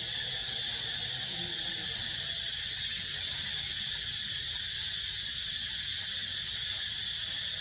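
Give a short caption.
Steady, high-pitched insect chorus, unbroken and unchanging throughout.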